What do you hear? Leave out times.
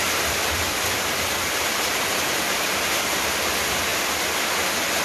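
A steady rushing hiss that spreads evenly from low to high pitches.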